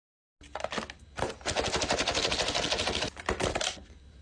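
A fork mixing food in a takeout grain bowl: a fast, loud run of clattering clicks and scrapes for about two seconds, with a few separate knocks before and after.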